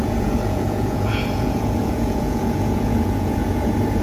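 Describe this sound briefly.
Split air-conditioner outdoor unit running steadily, its compressor and condenser fan humming while it cools, the refrigerant pipe already cold.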